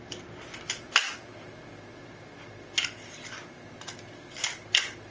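Sharp clicks and clacks of a Walther PPK CO2 BB air pistol's magazine being released and slid out of the grip. The loudest click comes about a second in, with a few lighter ones near the middle and toward the end.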